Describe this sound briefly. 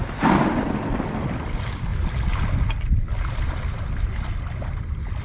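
Wind rumbling on the microphone over marsh water sloshing.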